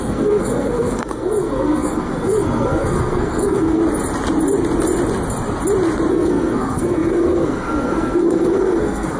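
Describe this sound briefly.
A flock of domestic pigeons cooing continuously, many low calls overlapping.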